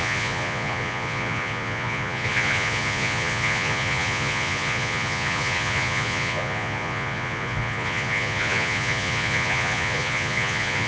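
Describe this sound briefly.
Running water rinsing shampoo and apple cider vinegar out of a French bulldog's coat.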